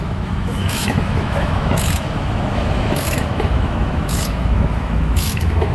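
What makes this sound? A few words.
ratchet wrench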